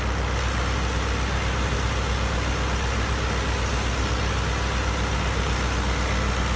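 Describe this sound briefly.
New Holland Dabung 85 tractor's four-cylinder diesel engine running steadily under load, driving a wheat straw chopper through its PTO shaft. The engine and the chopper blend into one loud, steady drone with no change in speed.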